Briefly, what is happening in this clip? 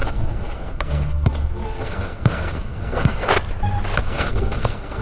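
A football being juggled and passed: a series of sharp, irregularly spaced thuds as the ball is struck by feet and bodies, with footsteps on artificial turf.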